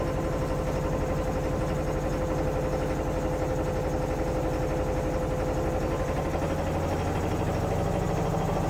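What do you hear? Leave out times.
Small wooden boat's engine running steadily under way.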